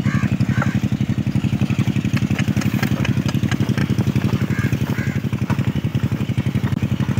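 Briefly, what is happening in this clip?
A small engine running steadily with a fast, even chugging beat.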